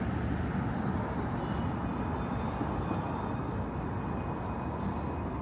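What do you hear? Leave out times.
City street traffic: a steady rumble of passing vehicles that slowly fades.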